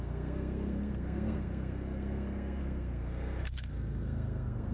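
ATV engine pulling up a snowy slope at low speed, its pitch rising and falling with the throttle. A single sharp knock about three seconds in.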